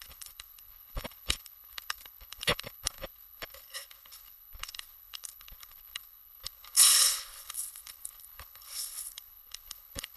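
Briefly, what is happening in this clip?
Camp cookware and gear handled by hand: scattered clinks of a metal lid and aluminium pot, including one ringing clink, and a cloth bag rustling as it is untied.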